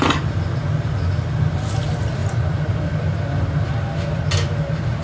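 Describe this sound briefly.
Steady low roar of a glassblowing hot shop's burners, with short hisses and sizzles as a wet newspaper pad and water meet the hot glass on the blowpipe.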